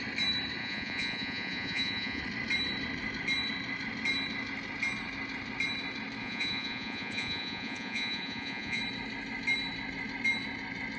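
N scale model freight train running along the layout track with a steady rolling sound, while a small bell dings evenly, a little under once a second, throughout.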